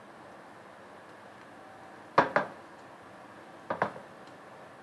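Light knocks on a glass serving dish as cucumber garnish pieces are set down against it: two quick double taps about one and a half seconds apart.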